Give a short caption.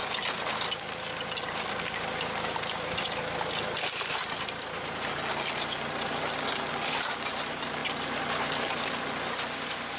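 Tractor engine running steadily while a tractor-mounted sensor-controlled disc hoe's small discs cut through stony, weedy soil, with frequent sharp clicks and rattles from stones.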